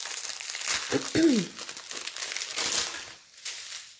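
Plastic packaging crinkling as strip bags of diamond-painting rhinestones are handled, with a short hum of a voice about a second in; the crinkling thins out near the end.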